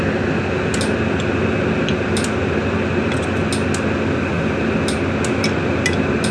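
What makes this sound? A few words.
cat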